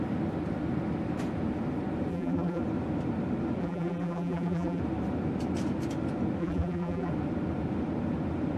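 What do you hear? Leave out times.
Airliner cabin noise in cruise: a steady, deep drone of engines and rushing air, with a few faint ticks.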